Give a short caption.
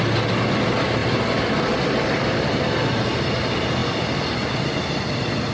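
KORAIL diesel-electric locomotive hauling a passenger train past: a low engine drone over the steady rumble of wheels on the rails, fading as the train pulls away.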